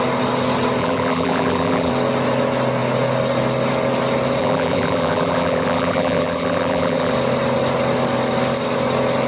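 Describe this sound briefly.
Diesel engine of a yellow railway track-maintenance vehicle running steadily with a constant hum.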